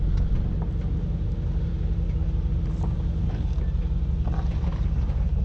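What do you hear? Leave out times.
Mercedes-AMG G63's twin-turbo V8 running at a slow off-road crawl, a steady low engine rumble.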